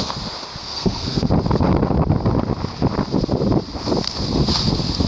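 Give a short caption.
Wind rushing over the helmet microphone during a descent under a reserve parachute.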